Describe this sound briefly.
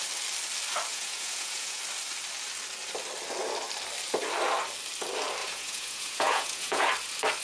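Melted butter sizzling steadily in a frying pan as chopped onion goes in, with a wooden spoon scraping and tapping the onion off a plastic chopping board.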